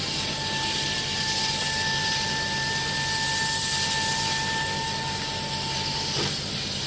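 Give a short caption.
A locomotive standing still, giving off a steady hiss over a low, even hum.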